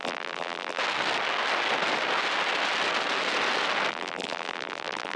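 Steady rushing wind noise on the microphone, even and unbroken.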